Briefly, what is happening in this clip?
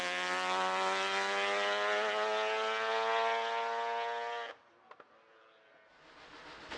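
Twin-turbo 13B two-rotor rotary engine of a Mazdaspeed March 84G Group C race car, loud at full throttle.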